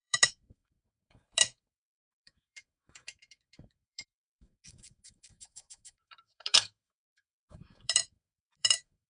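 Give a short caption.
Ratchet wrench working the main bearing cap bolts of a Ford 4.6L V8 block.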